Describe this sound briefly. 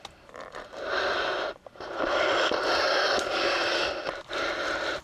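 A Dobermann tearing at and dragging a stick through a pile of dead branches: wood scraping and crackling against brush, with sharp twig snaps.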